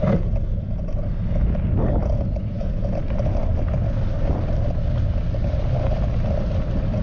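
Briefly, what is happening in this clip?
Mountain bike riding fast down a dirt single-track trail: wind rushing over the bike-mounted microphone and knobby tyres rolling over dirt, with scattered rattles and knocks.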